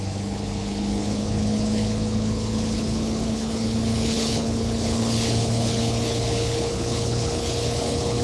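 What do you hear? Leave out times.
A 1983 Sunrunner cruiser's engine is throttled up while the boat climbs onto plane.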